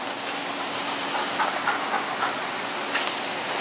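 Steady, faint room noise with a low hum, and a few soft, faint sounds as the dog moves and lies down on the rubber mats.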